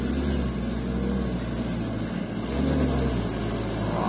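Toyota Dyna Rino dump truck's diesel engine running under load as the truck works its way through mud and ruts. The engine eases off briefly about halfway through, then picks up again.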